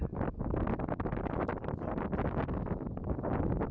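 Wind buffeting the camera microphone, a loud rumbling noise that flutters constantly.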